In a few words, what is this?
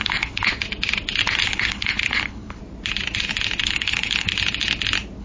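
mechanical keyboard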